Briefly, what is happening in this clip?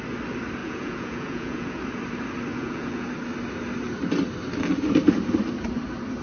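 Portable centrifugal floor blower (air mover) running, a steady rush of air over a low motor hum.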